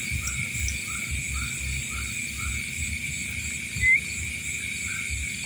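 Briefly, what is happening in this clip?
Night insect chorus: a steady high-pitched drone with a faster pulsing trill above it, over low rumbling from footsteps and handling.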